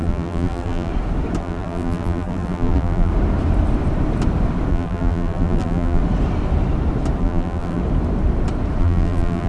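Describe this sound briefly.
Traffic noise from vehicles idling in stopped traffic on a snowy road.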